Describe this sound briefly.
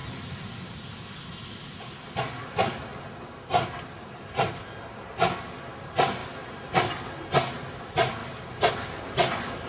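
A steam-hauled freight train rolling past, a steady rumble and clatter of wagons that slowly fades away.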